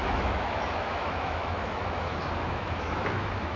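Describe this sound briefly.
Steady road traffic noise with a low rumble underneath.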